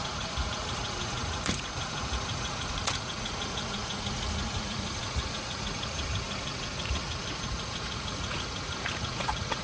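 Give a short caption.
Car engine idling steadily.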